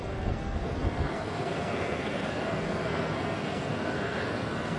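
Jet engines of an Airbus A340-313 running at low taxi power: a steady rushing hum. A heavy low rumble drops away about a second in.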